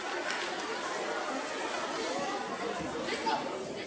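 Several voices talking at once, an overlapping chatter with no single clear speaker.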